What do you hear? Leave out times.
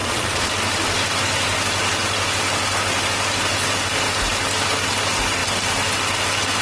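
Pork and onion stir-fry simmering in its sauce in a frying pan, a steady crackling sizzle over a low steady hum.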